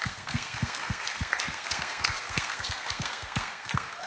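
Audience applauding, thinning out near the end.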